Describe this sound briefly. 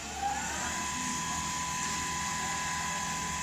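Richpeace automatic cushion-case sewing machine running.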